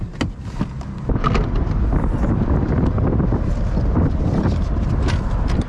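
Car door latch clicking open just after the start, followed by a steady noisy rumble with a few scattered clicks and knocks as things are handled in the car.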